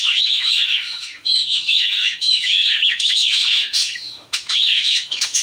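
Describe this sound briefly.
Male budgerigars chattering and warbling without a break, a busy stream of fine chirps and scratchy notes.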